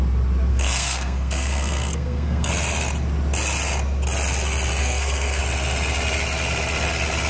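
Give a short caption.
Borewell drilling rig running.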